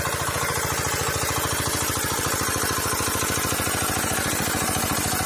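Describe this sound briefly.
Walk-behind rotovator's small engine running steadily under load while its rotary tines churn through the soil.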